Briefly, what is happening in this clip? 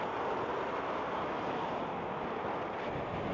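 Boeing 737-800's CFM56-7B jet engines heard on final approach to land, a steady rushing noise that holds at an even level.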